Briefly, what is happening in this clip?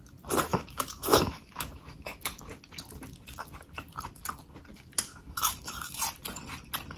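A person chewing tomato-braised beef rib and rice, with irregular wet mouth smacks and clicks throughout.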